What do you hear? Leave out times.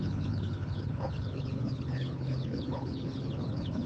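Chicks peeping continuously, a dense stream of short, high, falling cheeps, with a hen clucking now and then beneath them as she scratches up food for the brood.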